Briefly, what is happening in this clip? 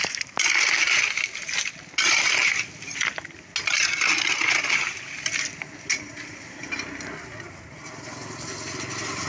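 Hand hoe blades chopping into stony soil, a run of sharp separate strikes.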